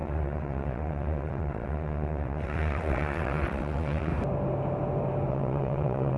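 Workshop machinery running with a steady low rumble. About two and a half seconds in, a hiss joins for under two seconds, and then the running settles into a steady hum.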